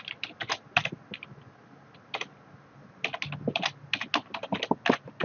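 Typing on a computer keyboard: two runs of quick key clicks with a pause of about a second and a half between them.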